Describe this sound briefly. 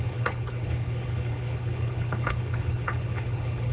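A metal pick clicking and scraping against a spinning-reel spool and its retention C-clip as the clip is pried out.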